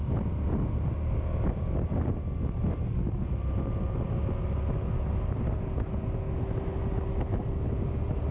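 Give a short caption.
Suzuki M50 motorcycle cruising at highway speed: wind rushing over the microphone, with the bike's V-twin engine running steadily underneath.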